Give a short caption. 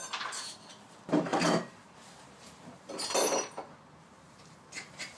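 Farrier's hand tools working on a horse's hoof: scattered knocks and clicks.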